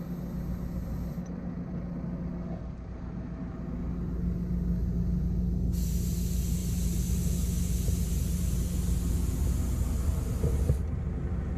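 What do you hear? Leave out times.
Tractor engine running steadily.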